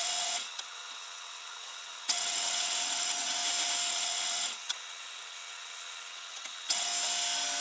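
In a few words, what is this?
drill press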